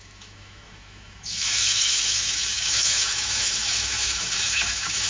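Grated-potato pancake batter frying in hot oil in a pan. It is quiet for about a second and a half, then a sudden loud sizzle sets in as the batter goes into the oil, and it carries on steadily.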